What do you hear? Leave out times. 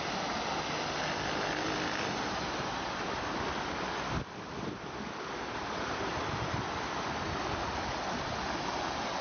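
Muddy floodwater rushing and churning down a stony wadi bed in spate, a steady loud rushing of water.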